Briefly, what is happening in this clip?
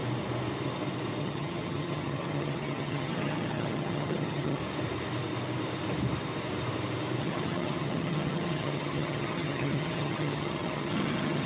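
A few sharp metal clunks and knocks as the lathe's tool post and carriage are brought up to the work.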